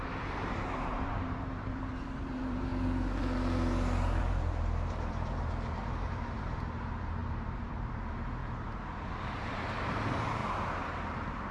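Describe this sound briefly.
Street traffic.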